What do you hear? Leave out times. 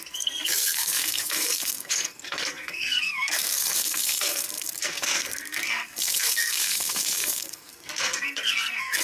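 A stream of water pouring and splashing from the spout of a miniature homemade hand pump into a puddle, surging with each stroke of the lever.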